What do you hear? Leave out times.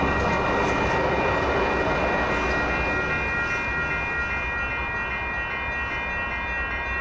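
Railroad crossing signal bells ringing steadily and without a break.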